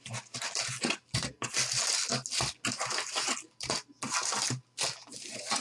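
A sealed trading-card box being torn open and its foil card packs handled: irregular bursts of tearing cardboard and crinkling foil wrappers, with short pauses between.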